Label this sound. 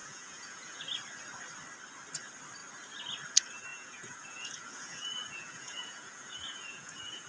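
insects and birds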